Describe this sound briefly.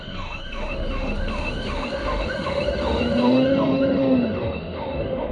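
Ambulance siren on a fast yelp.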